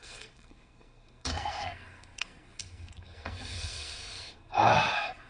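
Eating sounds of a person having spicy jjamppong ramen: a few short slurps and hissing breaths, the loudest about four and a half seconds in.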